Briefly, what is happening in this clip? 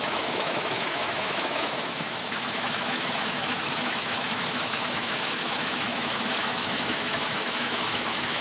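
Small man-made waterfall splashing over boulders into a shallow rocky pool.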